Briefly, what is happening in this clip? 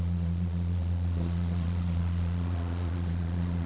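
Yamaha WaveRunner personal watercraft engine running at low speed with a steady low drone, with wind on the microphone.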